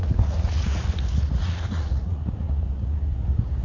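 Soft, muffled hoofbeats of a horse moving at speed on a sand track, fading as it moves away, over a steady low rumble.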